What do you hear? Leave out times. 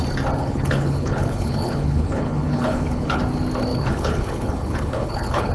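Fill-Rite FR112 rotary vane hand pump being cranked to pump diesel from the transfer tank.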